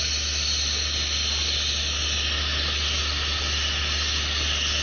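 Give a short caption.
Brazing torch flame hissing steadily as it heats the copper refrigerant line joints of an AC condenser coil.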